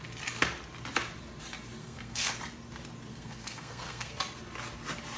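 Small toy packet being opened by hand: a few light clicks and taps, and a short crinkle of the wrapper about two and a half seconds in.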